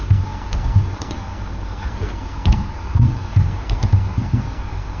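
Computer keyboard typing: about a dozen short key taps at an uneven pace, with a pause in the middle and a quicker run of keystrokes in the second half.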